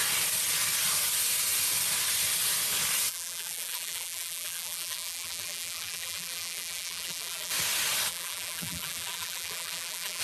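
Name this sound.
frying chicken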